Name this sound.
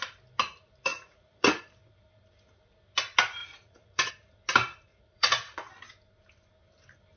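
spatula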